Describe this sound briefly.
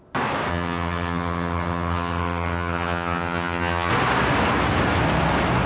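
Heavy road traffic, lorries and cars on a highway.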